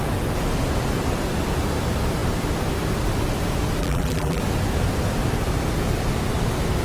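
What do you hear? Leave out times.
Steady, even rushing noise like loud hiss, heaviest in the low end and without any rhythm or change, playing back from a multitrack audio project.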